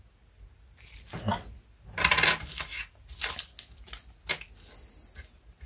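Silver German Empire mark coins being set down on a wooden tabletop: a series of clinks, the loudest about one and a half seconds in with a short metallic ring, then a few lighter clicks.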